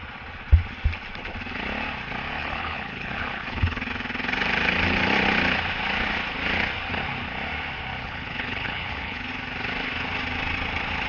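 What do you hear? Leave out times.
Dirt bike engine revving up and easing off again and again while riding, mixed with rushing wind noise on the helmet-mounted microphone.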